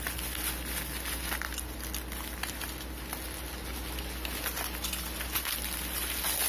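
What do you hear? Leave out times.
Bubble wrap and masking tape crinkling and crackling as they are cut with a box cutter and pulled away by hand, in irregular sharp crackles.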